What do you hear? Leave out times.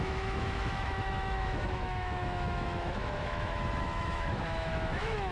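Suzuki GSX-R 600 SRAD inline-four engine and exhaust under way.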